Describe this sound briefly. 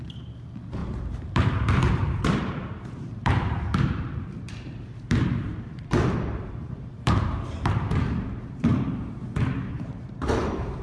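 Basketballs bouncing on a hardwood gym floor: irregular thuds, each echoing in the hall.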